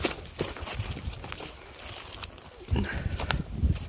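Footsteps of a walker on a sandy bush track: a series of steps with sharp clicks roughly once a second and low thuds underfoot.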